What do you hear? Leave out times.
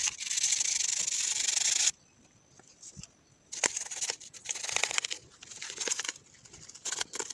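Toothbrush bristles scrubbing a plastic multimeter case.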